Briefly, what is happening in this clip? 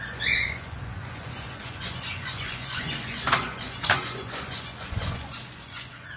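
Caged lovebirds chirping and twittering in short high calls.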